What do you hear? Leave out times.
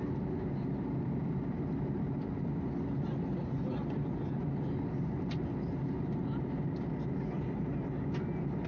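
Steady cabin noise of a Ryanair Boeing 737 airliner in descent: the jet engines and the rush of air past the fuselage, heard from a window seat as an even, low rush.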